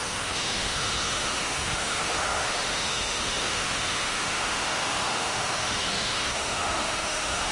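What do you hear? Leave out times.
Mechanical power hammer with a rounded die rapidly hammering a steel helmet plate over a stake.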